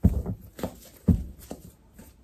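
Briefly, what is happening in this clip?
Handling a tarot deck.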